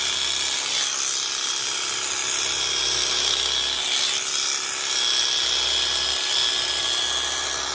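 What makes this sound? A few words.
rug shaver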